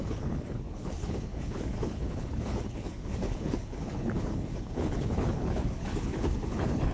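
A freight train of steel gondola wagons rolling past close by, its wheels clicking and clattering over the rail joints in a steady run of repeated clicks.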